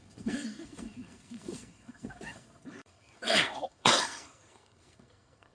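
A person groaning in short low sounds, then two loud harsh coughs, a little over three and four seconds in.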